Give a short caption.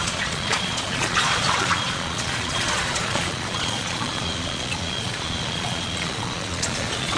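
Shallow water trickling along the floor of a concrete drain pipe.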